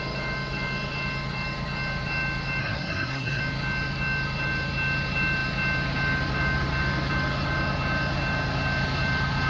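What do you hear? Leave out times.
Eastbound Canadian Pacific freight train approaching behind GE diesel locomotives.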